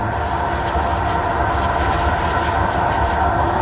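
Steady rumble and hum of commercial kitchen equipment, such as the extractor hood and the burners under the stockpots, running without a break.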